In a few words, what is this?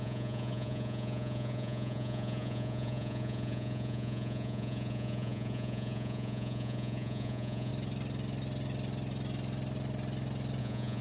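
boat engine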